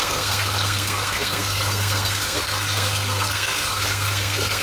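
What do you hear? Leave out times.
Steady running and bubbling of aquarium water circulation from the tank's pump and filter.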